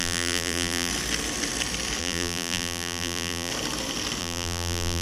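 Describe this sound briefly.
N-scale model train running past close by: a steady rushing noise from its small motor and wheels on the track.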